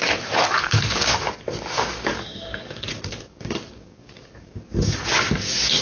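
Brown pattern paper rustling and crinkling as it is handled and folded by hand, in irregular bursts with a short pause about three and a half seconds in.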